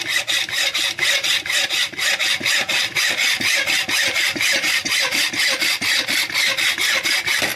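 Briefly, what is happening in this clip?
Hand hacksaw cutting through a short length of iron rod.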